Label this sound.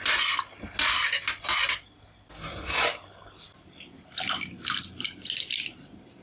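spoon and pot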